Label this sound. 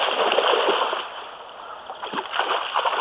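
carp splashing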